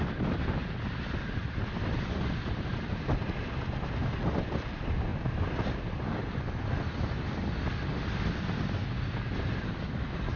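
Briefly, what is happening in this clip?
Wind buffeting the microphone of a camera on a moving vehicle, a steady rushing noise with a heavy low rumble.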